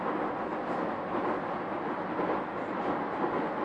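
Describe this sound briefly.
Docklands Light Railway train running on its track, heard from inside the front car: a steady rumble of wheels on rail under a constant motor whine, with occasional faint clicks.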